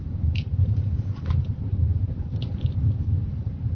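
A steady low rumble, with a few brief soft crinkles and clicks about half a second, a second and a half and three seconds in, from craft materials (poly burlap petals and a wreath board) being handled.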